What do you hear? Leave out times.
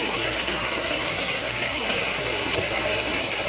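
Samsung Wobble WA65H4200SW 6.5 kg top-load washing machine running its cycle with a steady, even noise and no knocking.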